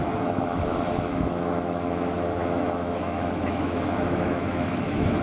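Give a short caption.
Pilatus PC-12's single PT6A turboprop engine running on the ground, a steady propeller drone.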